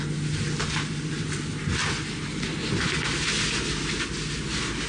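Getting dressed: a belt and a loose shirt being handled and put on, with one sharp click about two seconds in, a few lighter clicks a second later, and fabric rustling after.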